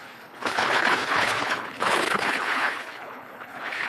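Racing skis' edges scraping and chattering across hard-packed snow through two carved giant slalom turns, each a rasping surge of about a second.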